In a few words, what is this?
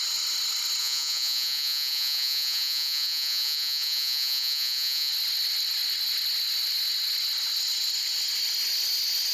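rushing water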